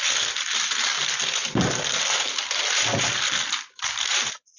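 Steady rustling and crinkling noise with a few soft knocks, cutting out briefly near the end.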